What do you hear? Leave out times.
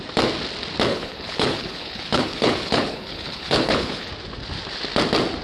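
Fireworks display.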